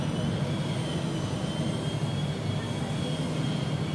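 Steady background hum and hiss with a thin, high, steady whine running through it.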